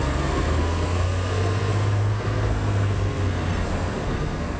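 A vehicle engine running nearby: a steady low hum, strongest in the middle seconds, over street noise.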